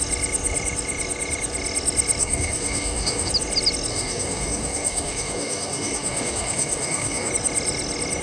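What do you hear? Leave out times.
Night chorus of crickets and frogs: a continuous high pulsing insect trill.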